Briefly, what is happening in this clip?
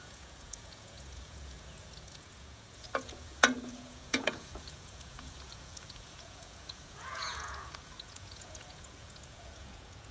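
Wooden spoon knocking and scraping against a stainless steel pot while ladling a vegetable sauce.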